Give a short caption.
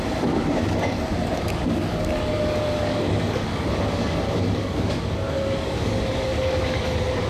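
JR West 221 series electric train running at speed, heard from on board: steady wheel and rail rumble with clicks over rail joints.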